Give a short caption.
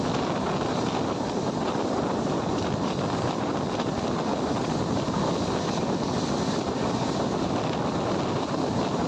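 Steady rush of wind on the microphone over the running noise of a moving Indian Railways passenger train.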